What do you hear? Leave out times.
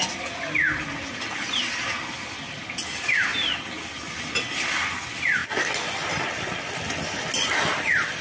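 A metal spatula scraping and knocking against a metal wok while fish curry is stirred.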